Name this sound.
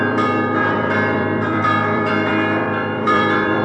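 church bell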